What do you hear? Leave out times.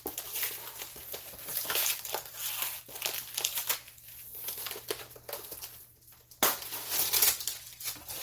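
Crinkling and tearing of a taped white mail package being picked and pried open by hand, in irregular bursts of rustling.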